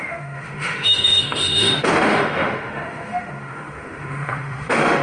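Two loud firecracker bangs about three seconds apart, each fading away over a moment. A high-pitched tone sounds for about a second just before the first bang.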